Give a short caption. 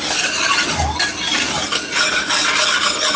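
Wire whisk stirring and scraping around a stainless steel skillet of boiling brown-sugar syrup, a continuous rasping swish. The syrup is being stirred constantly so the sugar doesn't burn as it cooks down and caramelizes for peanut brittle.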